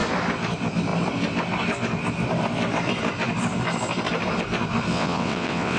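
Diesel-hauled passenger train passing close by, its coaches' wheels clattering over the rail joints in a steady stream of clicks over the rumble of wheels on the track.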